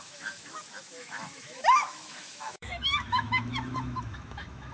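A flock of flamingos calling with short goose-like honks and gabbling, one much louder honk about two seconds in. After an abrupt cut, a steady low hum runs under a few short high chirps.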